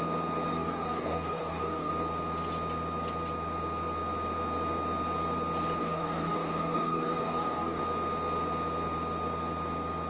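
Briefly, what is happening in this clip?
Cabin drone of a Saab 340B in flight: its twin GE CT7 turboprop engines and propellers make a steady low hum with a thin, steady high tone on top.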